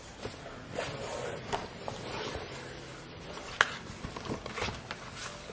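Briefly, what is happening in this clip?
Close handling of glossy paper cards.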